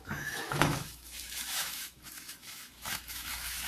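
Plastic bubble wrap crinkling and rustling in short spells with a few sharper crackles, handled to unwrap a CPU-cooler mounting bracket.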